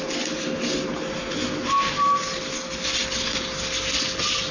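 Nitrile gloves rustling as they are pulled on, with a few short whistle-like notes about two seconds in and once more near the end, over a faint steady hum.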